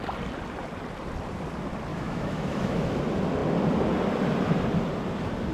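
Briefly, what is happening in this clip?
Shallow sea surf washing in over a flat sandy beach: a steady rush of water, with wind on the microphone.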